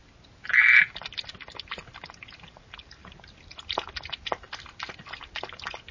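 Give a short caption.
A small whiskered mammal nosing and brushing against the trail camera, giving a steady run of close scratching and rustling clicks.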